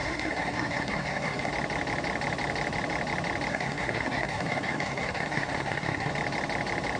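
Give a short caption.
Scania K380 coach's diesel engine idling steadily while parked.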